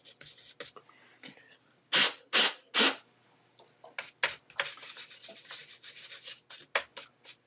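Small brush sweeping dust out of a laptop CPU cooler's fan and heatsink, its bristles rubbing and scratching. There are three louder strokes about two to three seconds in, then a run of quick short strokes.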